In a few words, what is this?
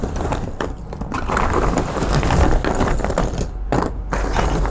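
jigsaw puzzle pieces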